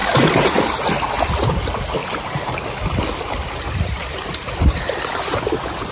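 Shallow, rocky stream running, with irregular splashes from feet and dog paws wading through the water, mostly in the first couple of seconds. A single dull thump about five seconds in.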